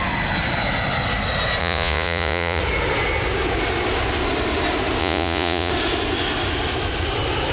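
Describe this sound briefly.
A McDonnell Douglas DC-10 air tanker's three jet engines run through a low pass: a steady jet roar with a high whine that slowly falls in pitch as the aircraft goes by.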